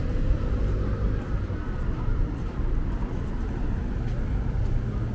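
Outdoor street ambience: a steady low rumble with faint distant voices.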